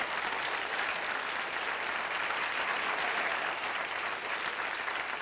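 Studio audience applauding a comedy punchline, a steady, dense clapping.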